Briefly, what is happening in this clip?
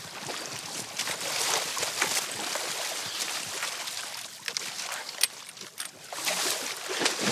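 Water splashing and sloshing in a hole cut in the ice as a person moves through it, with many small splashes.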